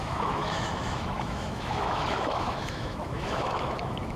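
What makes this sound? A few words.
wind and waves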